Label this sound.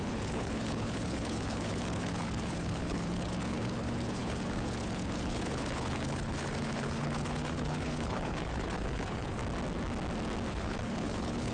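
race car engine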